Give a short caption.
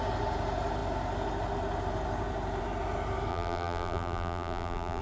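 Massey Ferguson 385 tractor's four-cylinder diesel engine running steadily under load as it pulls a maize planter, slowly fading as the tractor moves away.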